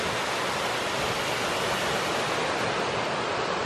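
Sea surf breaking and washing onto a sandy beach, mixed with wind rumbling on the microphone: a steady, unbroken rush. The sea is getting rougher, with higher waves building as a storm comes in.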